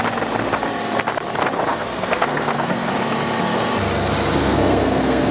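Snowmobile engine running under way, with wind rush and frequent knocks from the ride over the trail. About two-thirds of the way through the knocking eases and the engine settles into a steady, even hum.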